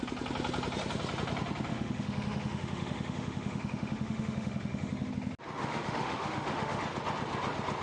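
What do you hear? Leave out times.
Changchai single-cylinder diesel engine on a power tiller being started.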